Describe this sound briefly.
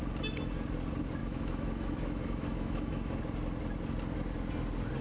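Kawasaki Z900's inline-four engine idling steadily at a standstill, heard close up from the bike itself.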